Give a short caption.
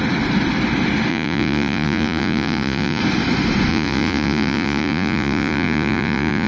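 New Holland 8070 combine harvester running as it cuts and threshes standing wheat, its engine and machinery giving a steady, even mechanical noise.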